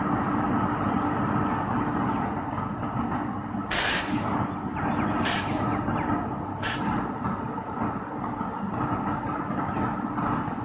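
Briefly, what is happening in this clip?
WAG-9HC electric locomotive running slowly, with a steady machinery hum.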